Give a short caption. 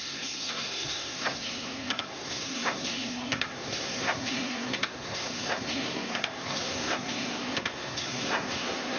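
Industrial multi-needle brine injector running.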